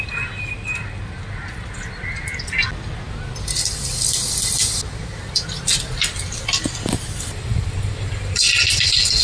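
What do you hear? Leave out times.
Cooking sounds at a wood-fired stove.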